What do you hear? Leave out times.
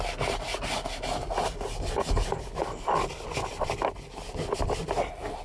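Stiff-bristled detail brush scrubbing the seams of white pleated seat upholstery, in quick, uneven back-and-forth strokes.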